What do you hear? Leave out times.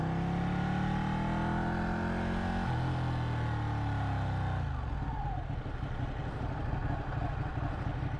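Ducati Panigale's V-twin engine under way.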